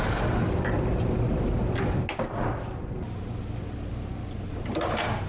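A classroom door with an overhead closer swinging shut: a few clicks, then the latch clicking home about two seconds in, after which only a low steady room hum is left. A couple more knocks come near the end.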